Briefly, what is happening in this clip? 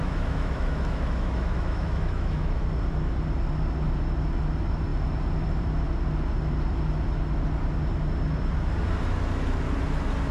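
Large fire truck engine running steadily.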